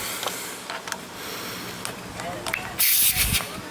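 A few light clicks, then a short, loud burst of air hissing about three seconds in as the tire inflator's air chuck is pressed onto the tire's valve stem.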